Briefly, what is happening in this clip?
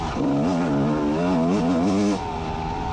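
Motorcycle engine running under way, the revs climbing and dropping again and again as the throttle is opened and closed through the gears.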